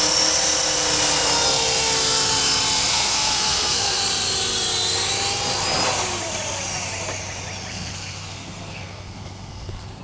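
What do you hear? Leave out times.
Electric RC helicopter (CopterX 450 SE) motor and rotor whine, steady.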